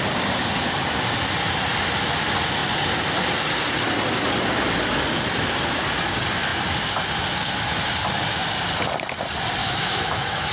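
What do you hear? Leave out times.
Road traffic: vehicles pass one after another over a steady rumble, with three swells.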